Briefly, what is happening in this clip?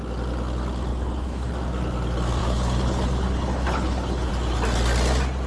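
Northwest 80D cable shovel's diesel engine running steadily as the shovel digs, swings and loads.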